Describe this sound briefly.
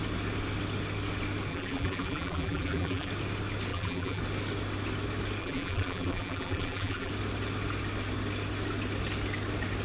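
Steady bubbling and trickling of aerated water in a small fish tank, with faint tiny pops, over a constant low hum.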